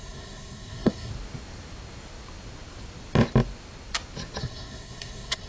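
Handling knocks and clicks as a fluorescent tube is held against a foil-wrapped bucket: one sharp click about a second in, a loud double knock about three and a half seconds in, then several small scattered clicks.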